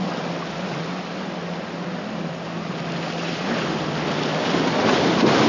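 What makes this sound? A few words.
jet ski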